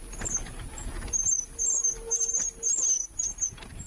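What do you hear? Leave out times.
Bicycle brakes squealing on and off while descending.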